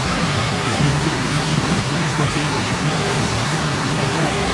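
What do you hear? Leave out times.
Machinery of a continuous crayfish frying and cooling line running: a steady, even hiss over a constant low hum, with no change throughout.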